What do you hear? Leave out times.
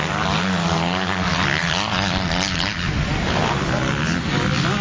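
Several motocross bikes' engines revving hard as they ride up and jump a dirt crest. The overlapping engine notes rise and fall.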